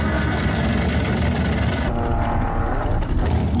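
Turbocharged 20B three-rotor rotary engine in a Mazda RX-7 FD running hard at full throttle as the car launches down a drag strip, a launch hard enough to lift the front wheels. The sound changes abruptly about halfway in.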